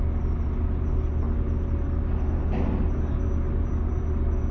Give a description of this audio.
Workers are mounting a big crane with a gigantic Megamax mobile crane. After one minute, there's a big problem and the boss is shouting on the other workers.